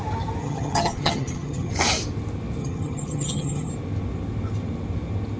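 A few brief rustles about a half and one and a half seconds in as a cat pushes its head into a thin plastic toy, over a steady low hum.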